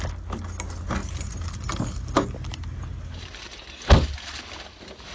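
Keys jangling with a few light clicks as a Toyota pickup truck's door is opened, then the door shut with one loud thump about three and a half seconds in.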